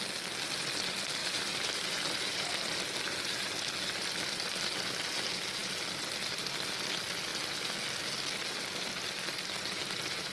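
Eggplant and minced pork cooking in a stainless steel pot, sizzling steadily in its seasoned liquid.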